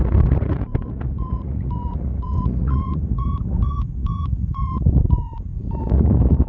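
Paragliding variometer beeping in short, even pips about twice a second, the tone that signals the wing is climbing in lift; the pitch drops slightly near the end. Wind rushes over the microphone throughout.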